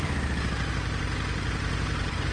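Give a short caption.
Harley-Davidson Night Rod Special's 1250 cc V-twin running through its dual exhaust, idling steadily between six sharp throttle blips that rise and fall in pitch.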